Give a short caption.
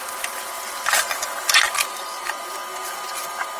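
Plastic kitchen bowls and baskets being handled and set down on a tiled counter.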